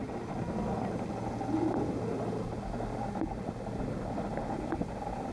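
Underwater sound in a pool, heard through a submerged microphone: a steady low hum with sharp clicks about every one and a half seconds.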